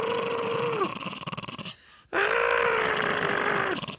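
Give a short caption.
Small long-haired dog giving long, drawn-out growl-howls: three held calls.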